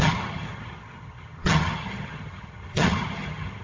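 Aerial firework shells bursting: three sharp bangs, about a second and a half apart, each trailing off into a fading echo.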